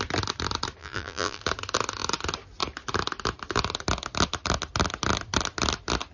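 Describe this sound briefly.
Long fingernails tapping and scratching rapidly on a glossy softcover magazine.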